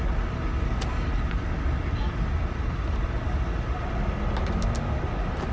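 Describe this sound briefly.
A few sharp clicks and taps of plastic Hot Wheels track pieces being handled, over a steady low rumble.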